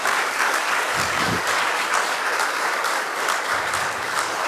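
Audience applauding, with many hands clapping at a steady level.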